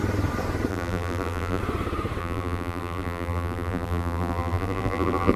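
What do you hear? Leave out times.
Motorcycle engine running steadily while riding, a low, even drone.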